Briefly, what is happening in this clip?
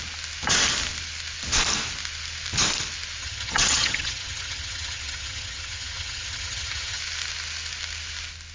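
Oil sizzling in a hot cast-iron pan with round wells as it is brushed on.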